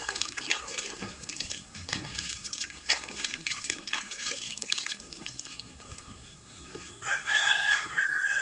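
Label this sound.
rooster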